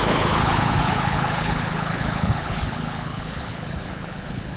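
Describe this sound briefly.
A motor vehicle passing by.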